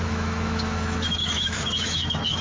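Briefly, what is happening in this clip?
Caterpillar 320 hydraulic excavator's diesel engine running steadily under load as it digs.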